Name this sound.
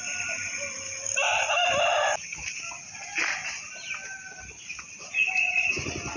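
rooster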